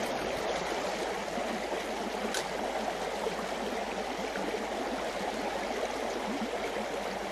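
Steady rushing and gurgling of a shallow, stony river flowing through a riffle.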